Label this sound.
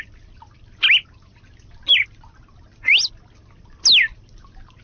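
songbird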